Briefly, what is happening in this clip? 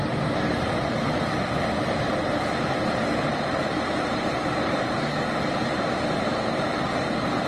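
Jet airliner taking off: the Pratt & Whitney geared turbofan engines of a Swiss Bombardier CSeries (Airbus A220) at takeoff thrust, a steady, even engine noise as it rolls down the runway and climbs away.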